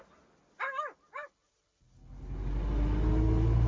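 A dog, an Irish terrier, gives three short barks in the first second and a half. After a sudden break, a car engine fades in and runs steadily.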